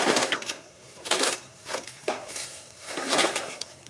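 Irregular clattering and scraping as the sheet-metal cabinet of an outdoor AC condenser unit is gripped and shifted, in several short bursts.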